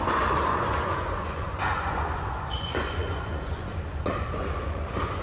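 Pickleball paddles hitting a plastic ball during a rally: sharp pops about a second apart in a large indoor hall, with fainter hits from neighbouring courts.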